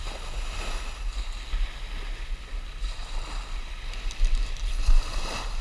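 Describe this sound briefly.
Wind rumbling on the microphone over small waves washing onto the sand.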